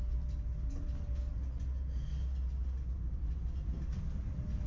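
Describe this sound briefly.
PESA Swing 122NbT low-floor tram under way, heard from the driver's cab: a steady low rumble of wheels on rails and running gear.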